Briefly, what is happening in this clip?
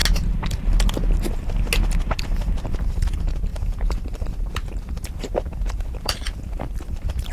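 Close-miked eating sounds: wet chewing, smacking and mouth clicks from spoonfuls of soft, yogurt-soaked dahi vada, with a spoon clinking on a glass plate now and then.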